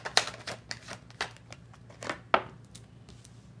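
A deck of tarot cards shuffled overhand by hand, the cards clicking against each other in quick, irregular taps that thin out after about two and a half seconds.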